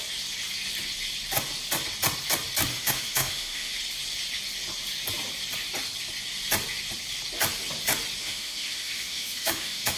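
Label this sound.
chopping knife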